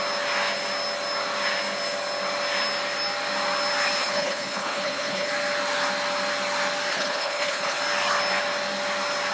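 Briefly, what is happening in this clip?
Vacuum cleaner running steadily with a whine over its rush of suction, the rush swelling and fading as the hose nozzle is drawn over a cat's fur.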